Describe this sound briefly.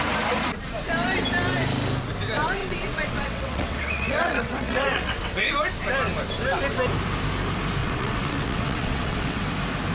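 A bus engine running with a steady low hum under general road and cabin noise, with people talking over it at times.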